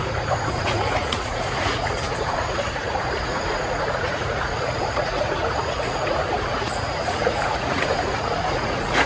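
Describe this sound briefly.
Forest ambience: a small stream running steadily, insects calling in two steady high pulsing tones, and occasional sharp snaps of dry bamboo and leaves as a man moves through a bamboo thicket.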